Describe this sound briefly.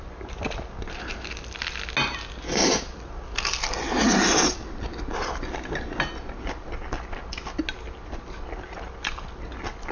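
Close-miked eating: chewing and crunching on crisp roasted seaweed and stir-fried noodles, with now and then wooden chopsticks clicking and scraping against a ceramic plate.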